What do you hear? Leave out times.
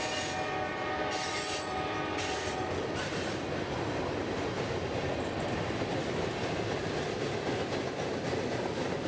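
Freight cars of a CSX mixed manifest train rolling past on a curve: a steady rumble and clatter of steel wheels on rail.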